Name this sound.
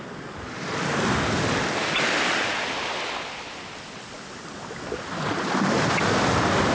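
ocean waves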